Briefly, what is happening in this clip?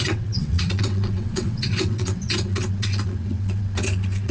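Small objects handled at a workbench.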